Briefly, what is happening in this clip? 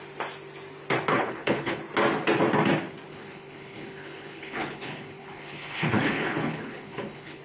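Parts of a Neff oven being handled during reassembly.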